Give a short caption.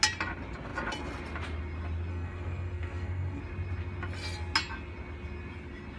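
Scattered light clicks and knocks as the plastic locating arm of an autopilot wheel drive is handled and pressed against a steering pedestal and its stainless tubes.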